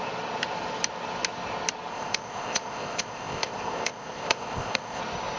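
Regular sharp metallic clicks, a little over two a second, from the ratchet of a track-connecting tool being worked on M1 Abrams track; they stop about four and a half seconds in. Steady background hiss and hum throughout.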